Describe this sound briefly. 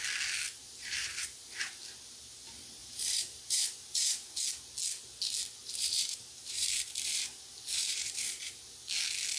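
Pearl Flexi double-edge safety razor with a Gillette Winner Stainless blade cutting two days' lathered stubble on the neck and jaw.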